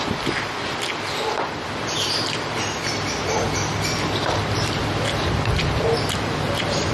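A person eating the last fried noodles from a paper bowl: chewing and mouth sounds, with a few sharp clicks of a fork against the bowl.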